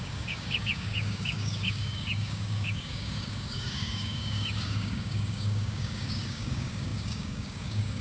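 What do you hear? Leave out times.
Outdoor background with a low, on-and-off rumble.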